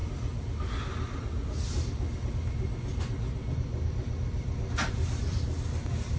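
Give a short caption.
Inside a Sapporo streetcar: the car's steady low rumble, with a few sharp clicks and knocks.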